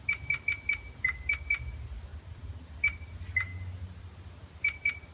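Short high-pitched chirps, some in quick runs of three or four, at two slightly different pitches, over a faint low steady hum.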